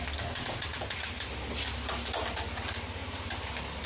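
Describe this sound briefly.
One-handed ratcheting bar clamp being squeezed repeatedly.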